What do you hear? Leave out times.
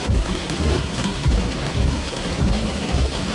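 Tropical-storm weather: a steady rush of wind and rain, with uneven low rumbles all through.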